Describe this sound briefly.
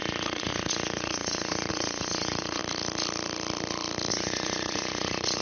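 A bare JBL Flip 3 woofer, out of its enclosure and driven by a JBL Flip 5 amplifier, playing loud bass at extreme cone excursion.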